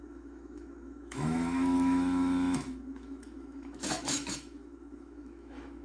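A desoldering gun's vacuum pump runs for about a second and a half: a loud, steady pitched buzz with a hiss of sucked air that cuts off abruptly. This is solder being drawn off the pads of the cracked Rifa filter capacitor being removed. About a second later come a few brief clatters.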